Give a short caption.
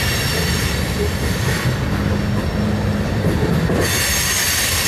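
Conrail freight train's autorack and tank cars rolling past on curved track: a steady rumble of wheels on rail.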